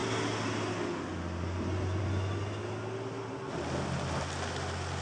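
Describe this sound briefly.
Heavy diesel dump truck engine running steadily.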